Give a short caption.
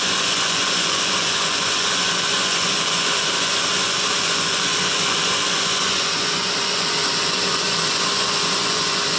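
Band sawmill running steadily with its blade turning but not in the wood, between cutting passes on a teak log.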